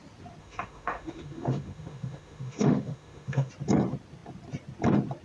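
Handling noise as fingers move wires and clip leads on a home-built power supply in a plastic case: scattered light knocks and rustles, with three louder knocks about a second apart in the middle.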